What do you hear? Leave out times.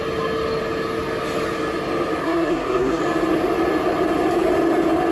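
Busan Metro Line 2 subway train running, heard from inside the car.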